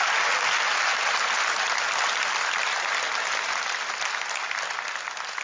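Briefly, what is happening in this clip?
Large audience applauding.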